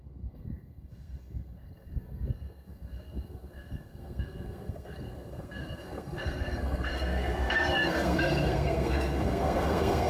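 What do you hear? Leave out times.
A New Jersey Transit passenger train's locomotive passes close by with a loud, steady low hum.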